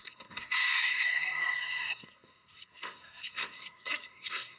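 A rooster crows once, about a second in: a rough start, then a long held note that cuts off. Several short, sharp poultry calls follow.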